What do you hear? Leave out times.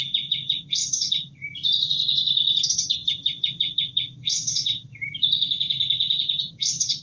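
Kapas tembak bird singing: long, fast rattling trills alternating with quick runs of separate sharp, clipped notes, repeated over and over.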